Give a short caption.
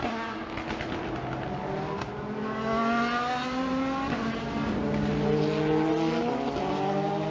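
Endurance race cars accelerating along the circuit, engines rising in pitch through gear after gear, several cars overlapping one after another.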